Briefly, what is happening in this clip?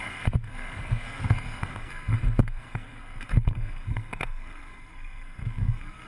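Dirt bike engine under hard riding, its pitch climbing and dropping again and again as the throttle is opened and closed and the gears change.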